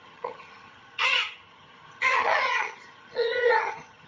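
A baby girl about a year old gives three short, high-pitched vocal sounds, part babble and part whimper, while being given a liquid supplement from a cup.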